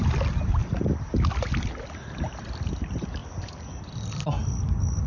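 A hooked fish splashing at the water's edge as it is pulled in to the bank, in short irregular splashes and knocks, with a brief louder scuffle about four seconds in.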